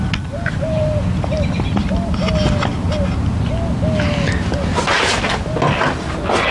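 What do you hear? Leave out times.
A bird calling in a quick series of short, repeated notes over a steady low outdoor rumble.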